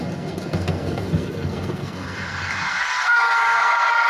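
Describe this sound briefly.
Model railway train sounds.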